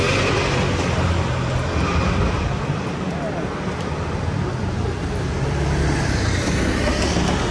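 Street traffic noise, with a car going by near the start and again near the end over a steady low rumble.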